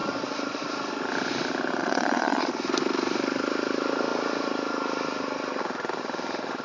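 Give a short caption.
Suzuki DRZ400E single-cylinder four-stroke dirt bike engine pulling along a trail, revving up and down with the throttle.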